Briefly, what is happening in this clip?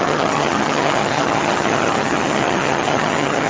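Rushing floodwater: a fast torrent of muddy water running as a steady, unbroken rush.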